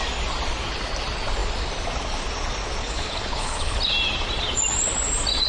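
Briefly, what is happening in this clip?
Nature ambience: short, high chirping bird calls in scattered clusters over a steady soft hiss.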